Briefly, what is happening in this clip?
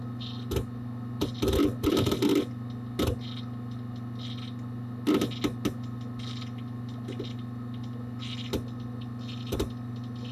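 Hard disk drive inside a Dell Dimension 4700 desktop computer, recorded from inside the case, clicking and chattering irregularly with disk activity over a steady low hum.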